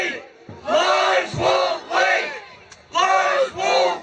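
A man shouting a protest chant into a microphone, with a crowd of protesters shouting along. The short phrases repeat about once a second, in pairs, with brief pauses between them.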